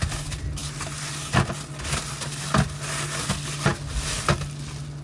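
Plastic bubble wrap rustling and crinkling as it is pulled off by hand, with four sharp crackles along the way.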